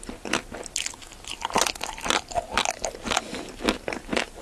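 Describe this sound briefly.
Close-miked chewing of frozen ice cream cake, with crisp crunching bites.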